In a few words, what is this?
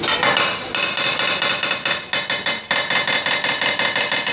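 metal tapping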